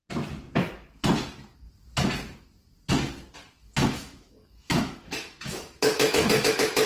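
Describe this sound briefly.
Small dog jumping up and down on its hind legs.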